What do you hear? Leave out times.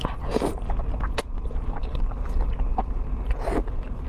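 Close-miked eating of sticky spicy fire-chicken noodles.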